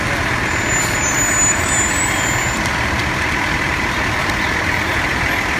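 Heavy flatbed truck's diesel engine running close by, a steady low rumble over city street noise.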